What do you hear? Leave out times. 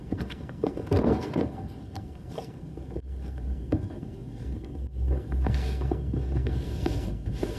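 Cardboard box being handled and opened by hand: scattered taps, knocks and scrapes as it is turned over and its lid lifted, with a few sharper knocks spread through.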